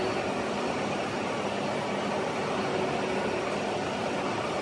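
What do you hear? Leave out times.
Steady mechanical running noise of machine-shop machinery.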